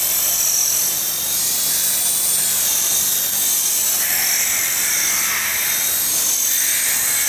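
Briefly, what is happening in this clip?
A small home-made electric collective-pitch RC helicopter flying, heard as a high-pitched motor and rotor whine that wavers in pitch as it is flown.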